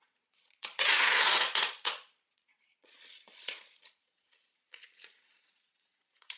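Ordinary clear packing tape pulled off the roll across a cardboard box: a loud rip lasting about a second, then quieter sounds as the tape is pressed down. Near the end, no-noise clear tape, whose film carries an easy-peel coating, comes off the roll with only faint, short sounds.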